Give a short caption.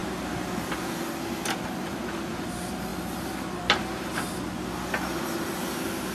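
JCB 3DX backhoe loader's diesel engine running steadily under hydraulic load as the backhoe arm digs soil, its note shifting slightly. A few sharp metallic clanks from the bucket and arm.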